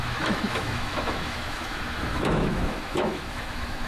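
A heavy cardboard-boxed propane fire pit, about 89 pounds, dragged across a pickup truck's bed toward the tailgate, with two louder scrapes about two and a half and three seconds in. A steady low rumble runs underneath.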